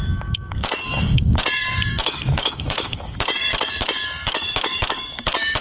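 Beretta PX4 Storm pistol fired in a fast string of shots, roughly three a second, each followed by bright metallic ringing clangs.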